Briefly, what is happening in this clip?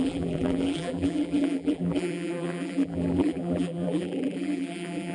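Suzuki RM-Z450 four-stroke single-cylinder motocross engine at racing pace, heard from the rider's helmet, its revs climbing and dropping over and over as it accelerates out of turns, shifts and backs off into corners.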